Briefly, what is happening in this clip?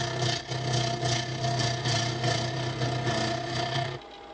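Wood lathe running with a steady motor hum while the spinning red cedar segmented bowl is worked, giving a rubbing, scraping noise over the hum.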